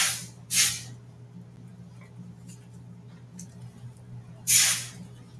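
Steady low electrical hum with three short bursts of breathy hiss, the narrator's breaths on the microphone, one at the start, one about half a second in and one near the end.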